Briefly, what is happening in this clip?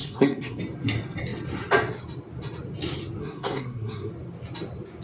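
Two people eating: irregular small clicks and taps of a fork and spoon against ceramic plates.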